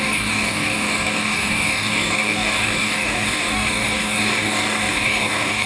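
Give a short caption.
Gyrocopter in flight: its engine and propeller drone steadily at an even pitch, over a constant rush of air.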